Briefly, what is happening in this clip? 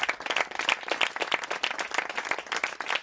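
A small audience applauding with hand claps, the clapping thinning and fading.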